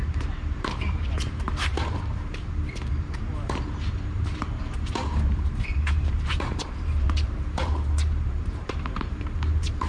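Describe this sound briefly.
Tennis rally on a hard court: sharp cracks of racket strings hitting the ball and of the ball bouncing.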